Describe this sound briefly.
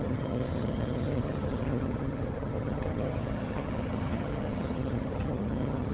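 Compact crawler excavator's diesel engine running steadily while the boom and bucket dig, its hum and whine stepping slightly up and down in pitch now and then as the hydraulics are worked.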